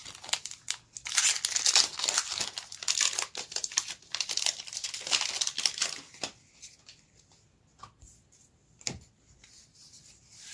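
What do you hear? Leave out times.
Foil wrapper of a Magic.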